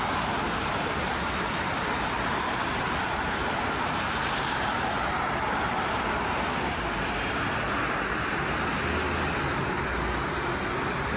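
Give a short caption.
Traffic on a busy city avenue: a steady wash of passing cars.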